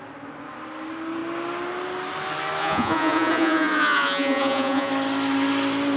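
Audi R8 LMS GT2's 5.2-litre V10 accelerating, its pitch climbing, with a quick upshift about halfway through. It passes close by just after the shift, its pitch dropping as it goes past, then keeps pulling away loudly.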